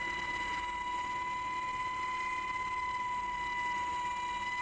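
HH-60 Pave Hawk helicopter running, heard from inside its cabin: loud, steady rotor and turbine noise with a constant high whine.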